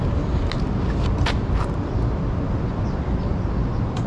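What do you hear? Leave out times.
A steady low outdoor rumble with a few faint clicks.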